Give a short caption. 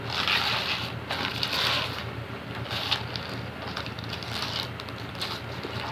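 Close-up chewing and biting of a falafel wrap, in a few bouts of short noisy bursts.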